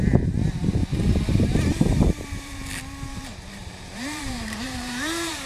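Small two-stroke nitro glow engine (.11 size) of an RC tracked vehicle. A loud, rough rumble cuts off suddenly about two seconds in. The engine then idles with a steady buzz, drops lower, and is blipped up and down several times before settling back to idle.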